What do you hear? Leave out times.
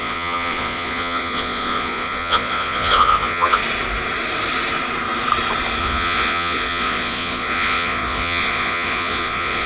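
Steady underwater hiss of water moving past a camera dragged with a bucktail fishing rig over sandy bottom.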